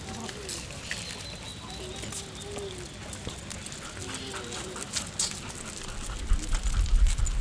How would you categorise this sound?
Soundscapes > Nature